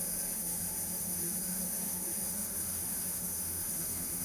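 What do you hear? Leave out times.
Steady low hum with the hiss of a tap running into a stainless steel sink.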